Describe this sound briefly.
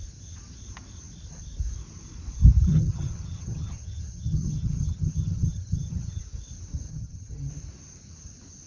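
Evening chorus of crickets: a steady, high, evenly pulsing trill.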